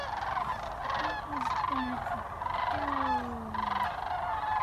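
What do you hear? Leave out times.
A large flock of sandhill cranes calling in flight overhead: many overlapping calls without a break.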